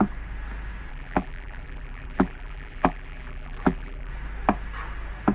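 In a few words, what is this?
mouse click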